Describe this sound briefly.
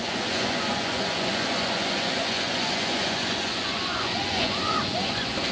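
Ocean surf breaking and washing ashore, a loud, steady rush of water, with indistinct distant voices now and then.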